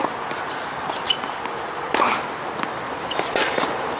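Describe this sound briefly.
Tennis rally on a hard court.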